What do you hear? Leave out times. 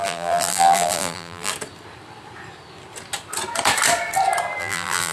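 Irregular sharp clicks and taps from a rattan birdcage being handled.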